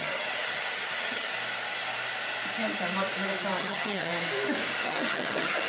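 An electric blower, a fan or hair-dryer type motor with its airflow, running steadily as a constant hiss. Faint voices talk in the background from about halfway.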